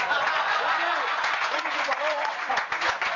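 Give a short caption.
A small group applauding, many hand claps with voices talking among them.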